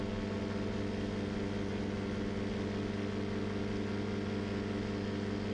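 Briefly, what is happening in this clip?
Paramotor engine and propeller running steadily in flight, holding one constant pitch throughout at a fixed throttle setting.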